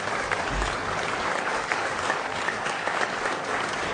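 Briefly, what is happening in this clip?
Audience applauding: a dense, steady mass of many hands clapping, following the close of an orchestral passage.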